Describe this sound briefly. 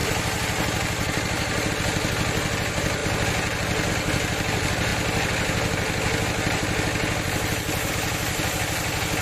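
Band sawmill running steadily: a loud, continuous mechanical drone and whir.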